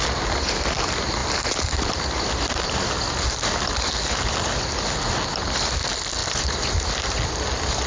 Soundscapes > Nature
walking in forest
Strolling in forest with recording by iphone.